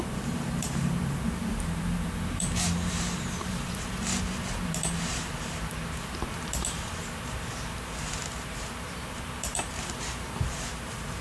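Scattered clicks of a computer mouse and keyboard, about ten in all, several in quick pairs with pauses between, over a faint low hum. A single soft thump comes near the end.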